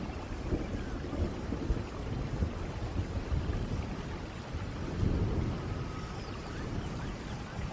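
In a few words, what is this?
thunderstorm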